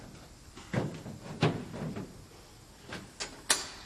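A run of hard clunks and knocks from metal fittings and tools being handled on a car-dismantling drain rig under a raised car. The loudest is a sharp metallic click near the end.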